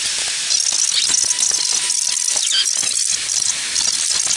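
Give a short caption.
Airbus A380 cabin noise during approach and landing, sped up tenfold into a steady high hiss.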